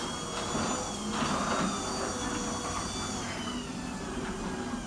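Overhead garage door opener motor running steadily with a thin whine as it raises a sectional garage door along its tracks, the springs, hinges and rollers freshly greased with white lithium grease. Near the end it stops at the top with a clunk.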